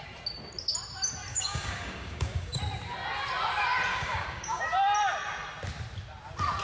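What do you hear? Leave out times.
Indoor volleyball play echoing in a gym: players' voices calling out over several sharp smacks of the ball being played, with a few short high squeaking tones.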